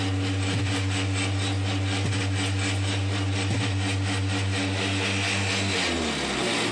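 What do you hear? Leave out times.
Steel rod raking and scraping concrete mix across a block machine's steel mould box in quick rasping strokes.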